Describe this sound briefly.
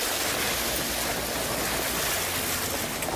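A vehicle fords a shallow, rocky creek: water splashes and rushes around the tyres over a steady low engine hum.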